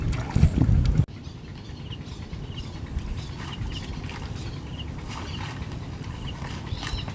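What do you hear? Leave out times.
Water sloshing and splashing as a person wades and works through a flooded rice paddy.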